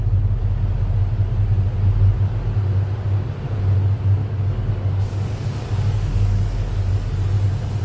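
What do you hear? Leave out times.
Swapped-in 5.7 Hemi V8 engine idling steadily.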